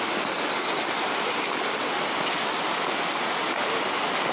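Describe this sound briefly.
Steady rushing hiss of a forest stream.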